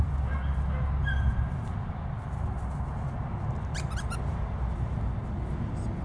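A squeaky toy squeaks several quick times about halfway through, over a steady rumble of wind on the microphone.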